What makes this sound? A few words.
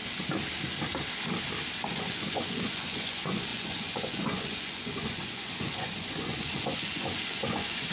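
frying food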